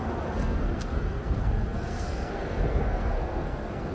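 Steady low rumble of wind and handling noise on a body-worn camera's microphone while a fish is fought on a fly rod, with a couple of faint ticks about half a second and a second in.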